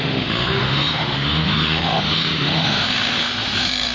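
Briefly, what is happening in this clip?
Several motocross motorcycles racing through a dirt-track corner, their engines overlapping and revving up and down as they brake, accelerate and pass close by.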